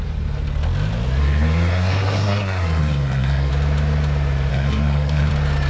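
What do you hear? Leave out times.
Rock-crawling buggy's engine revving up and down under load on a slippery rock climb.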